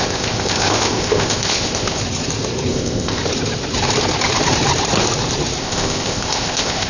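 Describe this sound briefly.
Young racing pigeons cooing steadily, with scattered sharp clicks and knocks throughout.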